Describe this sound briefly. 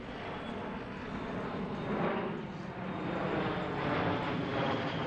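A US Air Force A-10 Thunderbolt II's twin TF34 turbofan engines running as the jet flies past, growing louder.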